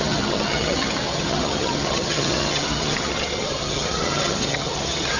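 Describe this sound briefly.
Steady crackling clatter of small plastic balls rattling and dropping through motorized LEGO Technic ball-moving modules, over background chatter of people.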